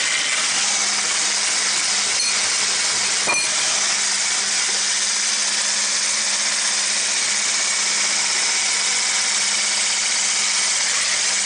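Electric hand mixer running steadily at speed, its whisk beaters churning a thick cake batter of butter, sugar and eggs in a plastic bowl: an even motor whir with a constant low hum, and two light clicks about two and a half and three and a half seconds in.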